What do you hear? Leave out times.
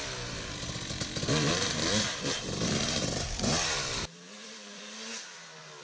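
Dirt bike engines revving hard under riding, the pitch climbing and dropping again and again with throttle and gear changes.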